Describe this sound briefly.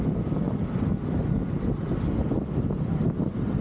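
Steady rumble of wind buffeting the microphone over a scooter's engine running at riding speed, with surrounding traffic.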